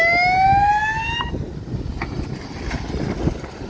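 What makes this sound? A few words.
ambulance siren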